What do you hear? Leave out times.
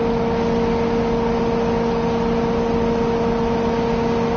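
Heavy crawler crane's diesel engine and hydraulics running steadily under load while hoisting, a constant droning hum with a steady pitched whine.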